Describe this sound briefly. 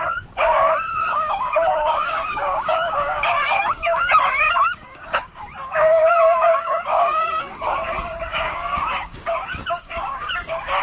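A pack of hunting dogs, beagles, baying and yelping on a rabbit's trail, several voices overlapping almost without pause.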